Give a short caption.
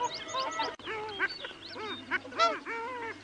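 A flock of long-tailed ducks calling: many short, arched calls overlapping one another.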